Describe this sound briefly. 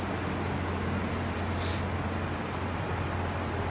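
Street traffic ambience.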